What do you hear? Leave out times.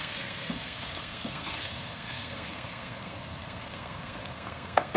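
Water hitting a very hot cast-iron skillet of sautéed onions and tomato paste: a loud sizzle that slowly dies down as a wooden spatula stirs the sauce.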